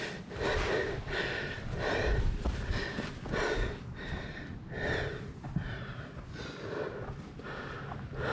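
A hiker breathing hard, in and out in a steady rhythm about once a second, winded from climbing a steep trail.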